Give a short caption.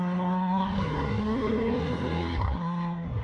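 Stage 2 tuned BMW M340i's turbocharged 3.0-litre straight-six pulling hard through the gears: the engine note climbs in pitch and drops sharply at each upshift, several times over.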